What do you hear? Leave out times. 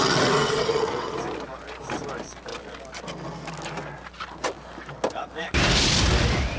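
Voices and crowd noise around a four-man bobsled finishing its run on the ice track.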